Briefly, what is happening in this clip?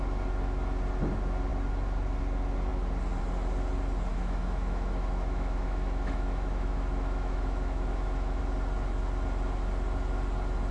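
Truck-mounted loader crane working, its hydraulics and the truck's diesel engine running steadily, with the tone stepping up and down several times as the crane moves.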